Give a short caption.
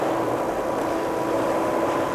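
Steady rush of wind and choppy surf washing against jetty rocks.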